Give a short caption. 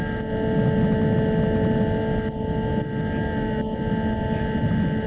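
Electric motor and propeller of an FPV flying wing whining steadily in flight, heard through the onboard camera, with wind rushing over the microphone.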